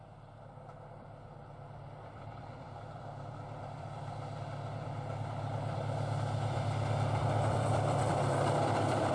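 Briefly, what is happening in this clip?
Diesel locomotive approaching, its low engine drone building steadily.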